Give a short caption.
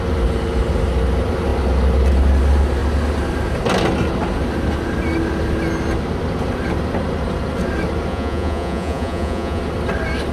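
Bobcat mini-excavator's diesel engine running steadily under work, with steady pitched whines from the hydraulics that come and go as the arm and tiltrotator move.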